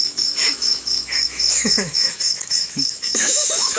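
Stifled, breathy laughter and snickering, ending in a louder breathy burst of laughter near the end, over a cricket chirping steadily in the background.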